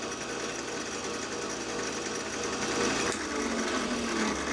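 Drill press boring a 3/8-inch hole into an oak block, played back sped up, giving a fast, continuous busy whirr and rasp. A sharp click comes about three seconds in.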